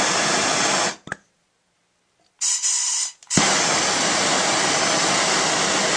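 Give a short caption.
Gas torch flame hissing steadily as it heats a brass saxophone mouthpiece for silver soldering.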